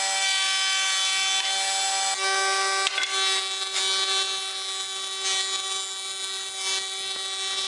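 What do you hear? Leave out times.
Old cast-iron combination machine's thickness planer running, its cutterhead whining at a steady pitch over the hiss of boards being planed and shavings cut.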